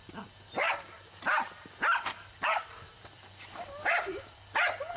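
A dog barking, about seven short barks spaced roughly half a second apart, with a pause of about a second midway.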